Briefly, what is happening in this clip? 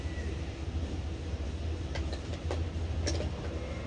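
A steady low rumble of background noise.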